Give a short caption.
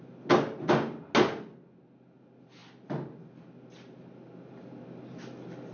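Sheet-steel replacement floor pan for a 1963 Chevy C10 cab being set in and worked into place, with irregular metal knocks, clanks and taps, some ringing briefly.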